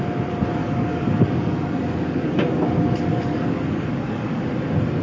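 Steady drone of shipboard machinery, with a thin steady whine running through it and two brief knocks, about a second and a half and two seconds in.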